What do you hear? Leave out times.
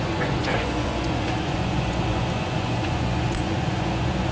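Steady electrical hum with a few faint, light clicks scattered through it: small tools and phone parts being handled at a repair bench.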